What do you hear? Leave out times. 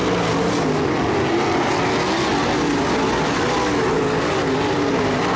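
A field of dirt-track modified race cars running at racing speed around the oval, their V8 engines making a loud, continuous blend of engine notes that rise and fall as the cars go by.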